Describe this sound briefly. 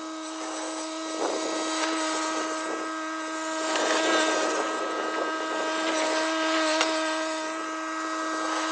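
Kubota L3901 compact diesel tractor running at steady high revs with a constant whine and some rattling while it pushes snow with its rear blade.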